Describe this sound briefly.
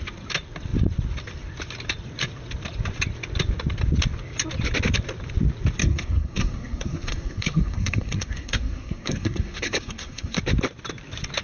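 A steel digging bar being jabbed repeatedly into stony ground at the foot of a gate post, giving a string of dull thuds and metallic clinks as it strikes stones.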